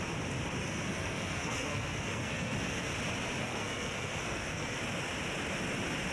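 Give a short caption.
Hurricane-force wind and heavy wind-driven rain, a steady loud rush of storm noise.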